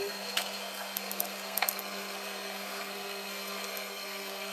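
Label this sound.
soldering iron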